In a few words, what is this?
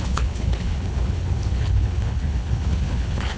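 ribbon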